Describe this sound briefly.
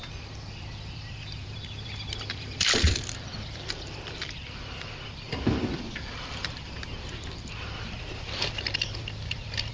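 Handling noise: scattered clicks, knocks and rattles of a lip-grip fish scale and tackle being handled close to the microphone.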